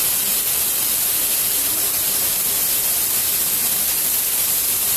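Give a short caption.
Steady sizzling hiss of dried fish (shutki), onions and green chilies frying in oil in a pan, as ground spices are fried in with them.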